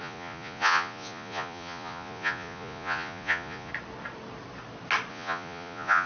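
Scissors snipping through plastic-and-card product packaging: a string of sharp, irregular snips and clicks, the loudest about half a second in.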